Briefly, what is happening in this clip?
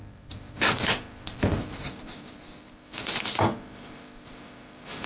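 Small parts and hand tools being handled on a workbench.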